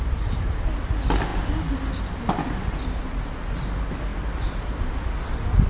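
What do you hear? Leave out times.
Padel rally: a few sharp hits of the ball off rackets and the court, over a steady low rumble.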